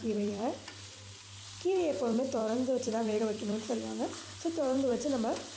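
A wooden spatula stirring and tossing leafy greens in a stainless steel pan, each stroke scraping the metal with a squeaky, pitched tone. The strokes pause for about a second soon after the start, then go on in a quick run of several strokes a second.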